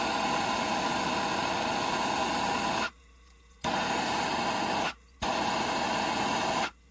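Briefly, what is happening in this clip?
Propane torch flame hissing steadily as it heats a brass ball valve's solder joint on copper pipe, played at double speed.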